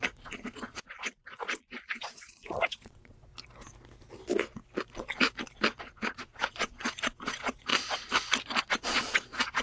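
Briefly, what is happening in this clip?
Close-miked chewing of a mouthful of crunchy food, most likely the Hot Cheetos crust on king crab legs: many quick, irregular crunches and crackles, thickening into denser spells now and then.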